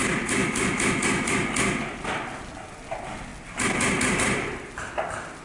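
Paintball marker firing rapid shots, about four or five a second, in two bursts: one at the start lasting nearly two seconds, and a shorter one about four seconds in.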